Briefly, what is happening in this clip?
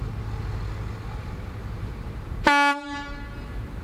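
Vehicle horn honking.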